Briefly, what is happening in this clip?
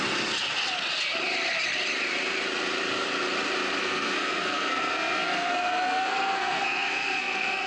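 Onboard sound of a racing go-kart's motor at speed.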